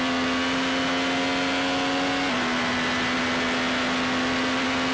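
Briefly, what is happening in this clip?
Onboard sound of an open-wheel race car's engine held at high, near-steady revs.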